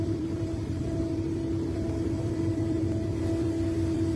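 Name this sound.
locomotive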